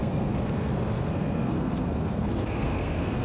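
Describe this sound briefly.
Honda Africa Twin CRF1000L parallel-twin engine running on the move, under a steady rush of wind and road noise.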